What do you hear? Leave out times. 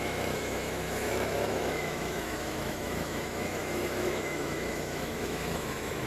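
ATV engine running steadily as it is ridden along a forest trail.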